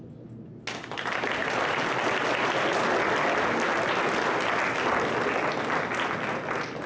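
Audience applauding: a burst of clapping breaks out suddenly about half a second in and holds steady, starting to thin out near the end.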